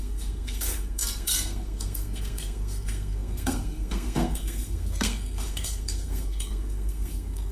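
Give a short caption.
Eating utensils clicking and tapping against bowls and plates.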